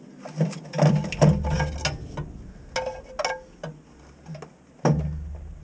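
Metal hand tools clicking and clinking against the transmission bolts under a truck, one clink ringing briefly, with a few dull knocks and thumps.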